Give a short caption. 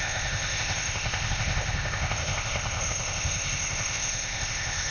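Boeing CH-47 Chinook tandem-rotor helicopter running on the ground with its rotors turning: a steady rotor beat under a high, steady turbine whine.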